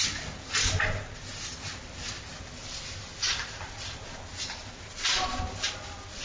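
Surgical scrub sponge-brush rubbed over soapy hands and between the fingers: about six short scrubbing strokes, unevenly spaced.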